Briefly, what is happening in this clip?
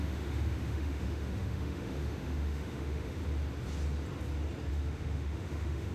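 Passenger train coaches rolling slowly along the track with a low, steady rumble.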